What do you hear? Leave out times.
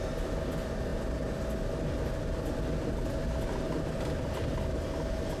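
Interior running noise of an HTM GTL8 articulated tram: a steady rumble from the wheels and running gear with a constant hum.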